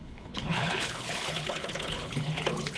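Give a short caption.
Liberty Omnivore LSG200 2 HP submersible grinder pump running in a water-filled demo tank, with water rushing and churning.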